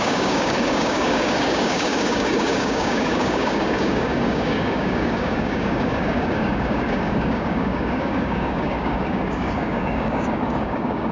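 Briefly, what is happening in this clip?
Freight train's boxcars rolling past close by, a loud, steady rolling noise of steel wheels on the rails.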